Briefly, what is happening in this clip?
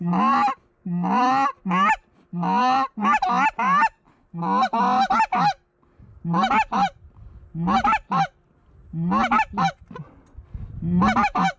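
Canada goose honks and clucks, loud and in quick runs.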